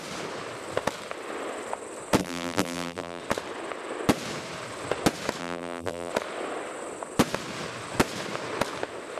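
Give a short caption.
A 19-shot fireworks cake firing in a continuous volley.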